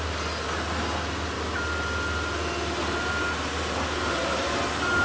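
Caterpillar CS533E vibratory soil compactor running with a steady low diesel engine hum; from about one and a half seconds in its back-up alarm sounds a series of high beeps, the sign that the machine is in reverse.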